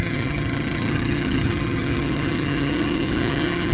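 Yamaha TW200's single-cylinder four-stroke engine running steadily at low trail speed, heard from the bike itself, over a steady low rumble.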